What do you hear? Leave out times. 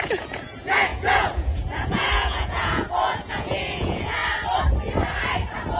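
A large cheerdance squad shouting a cheer yell together, with crowd voices mixed in and many short sharp hits through it.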